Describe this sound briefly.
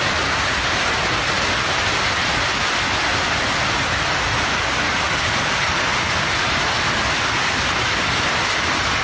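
Drilling-rig blowout fire.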